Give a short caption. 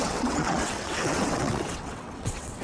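Oars dipping and pulling through the water as an Avon S250 inflatable dinghy is rowed, giving a series of uneven splashes and swishes over the water noise.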